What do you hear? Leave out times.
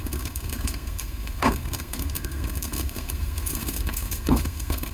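Wood fire crackling in a plastered masonry stove, with sharp, irregular snaps throughout, and metal clinks as the small cast-iron firebox door is handled.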